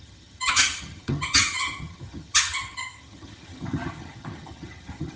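Small white puppies whining in high-pitched yelps, three of them about a second apart, each falling in pitch, as they sit up begging.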